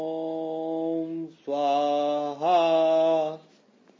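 A male voice chanting a mantra in long held notes. One long steady note breaks off about one and a half seconds in, then come two shorter held notes, the last rising at its start, and the chant fades out just before the end.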